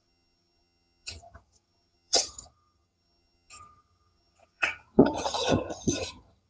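Close-miked eating sounds: lip smacks, finger-sucking and chewing as soft rice and nettle greens are eaten by hand, in short separate bursts, with a longer, louder burst of mouth noise about four and a half seconds in.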